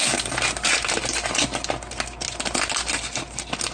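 Foil booster pack wrapper crinkling and tearing as it is torn open by hand: a dense run of sharp crackles, loudest just after the start.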